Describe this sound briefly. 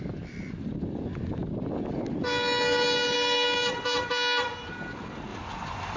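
Indian Railways locomotive horn.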